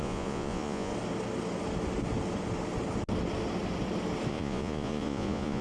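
A large engine running steadily at an even pitch, a constant drone with a low rumble. The sound drops out for an instant about three seconds in.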